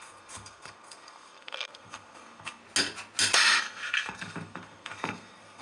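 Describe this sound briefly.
Chef's knife cutting through the stalk end of a squash, with irregular scrapes, clicks and knocks of the blade and squash on a cutting board.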